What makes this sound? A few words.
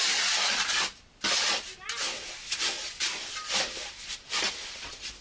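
trowel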